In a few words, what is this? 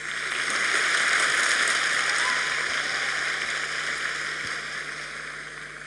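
applause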